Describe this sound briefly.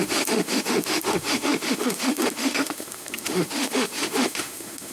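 Wood campfire crackling, with a few sharper single pops standing out.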